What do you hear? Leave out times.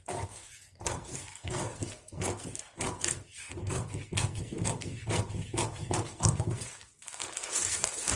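Scissors snipping through newspaper along a drawn blouse pattern: a run of short, irregular cuts with the paper rustling.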